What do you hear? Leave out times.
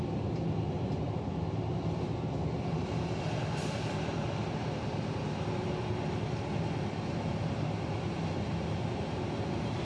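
Train running steadily, heard from the driver's cab: a constant rumble of wheels and running gear.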